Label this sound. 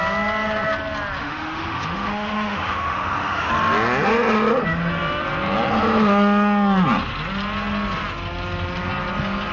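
cattle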